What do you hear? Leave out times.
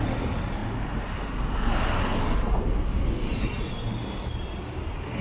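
Subway train running.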